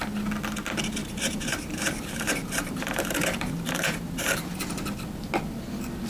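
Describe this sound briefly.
Sharp chisel pushed by hand in small shearing cuts across the curved edge of a wooden board, paring off thin shavings to round the edge over: a faint, irregular run of short slicing scrapes and ticks.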